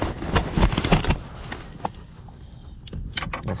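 Rustling and knocking close to the microphone as the wearer moves about on the boat deck, loudest in the first second and a half. A few sharp clicks come near the end.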